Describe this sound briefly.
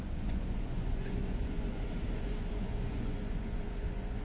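Steady low engine rumble.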